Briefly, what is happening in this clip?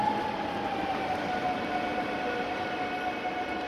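Electric commuter train (EMU) pulling into the platform: a swelling rumble of wheels on rail as it comes in.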